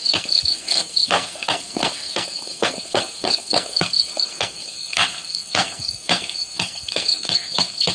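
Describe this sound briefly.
A whole coconut pounding blocks of jaggery on a plate to crush them to powder.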